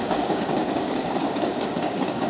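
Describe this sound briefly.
Subway trains of R160B cars with Siemens propulsion passing on the tracks.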